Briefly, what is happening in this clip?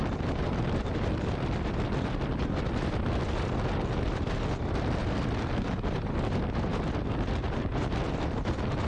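Steady wind noise buffeting the microphone of a Yamaha Ténéré 700 motorcycle ridden at highway speed, heaviest in the low end and unchanging in level.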